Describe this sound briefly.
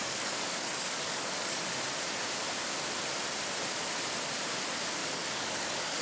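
Yudaki waterfall: white water cascading down a long rock slope, heard as a loud, steady rush of falling water.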